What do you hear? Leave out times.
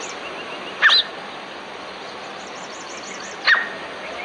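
Songbirds chirping: scattered single chirps over a steady outdoor hiss.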